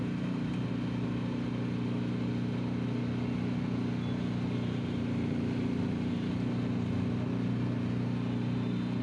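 Motor-driven sugarcane juice crusher running steadily with a constant hum, its rollers pressing stalks of cane.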